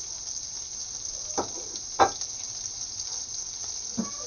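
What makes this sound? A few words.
frying food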